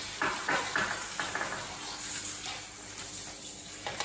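Plastic markers and pens clicking and rattling together as a hand rummages through a pencil case, with a quick run of clicks in the first second and a half, then softer rustling.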